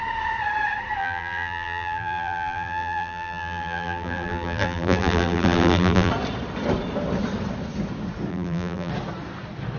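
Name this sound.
truck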